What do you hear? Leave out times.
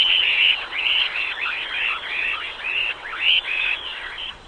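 Birds calling.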